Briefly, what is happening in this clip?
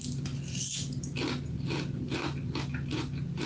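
Crisp crunching of raw bell pepper being bitten and chewed: a string of short crunches.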